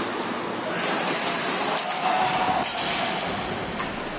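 Ice hockey game sounds in a rink hall: skates scraping across the ice and players shouting, with one sharp knock about three seconds in.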